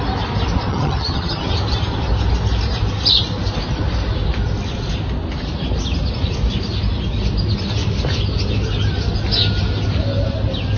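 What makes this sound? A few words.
bird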